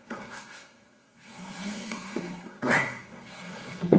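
MDF router jig being shifted on the bench top and pressed against the bench dogs: wood rubbing on wood, with a short knock just after the start and a sharper knock about three seconds in.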